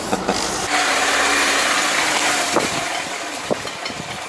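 Off-road vehicle's engine running as it drives through a shallow stream, with a steady hiss of water starting about a second in and a few scattered knocks.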